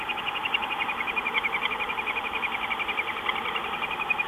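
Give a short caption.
Young barn owl chicks in the nest box chittering at feeding time: a faint, fast, unbroken run of high ticking calls.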